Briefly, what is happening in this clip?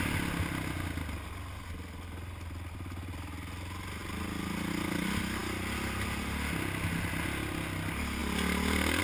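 ATV engine running under load and revving up and down as the quad climbs a dirt trail, heard from a camera mounted on the machine, with the clatter of the quad over rough ground. A single sharp knock comes late on.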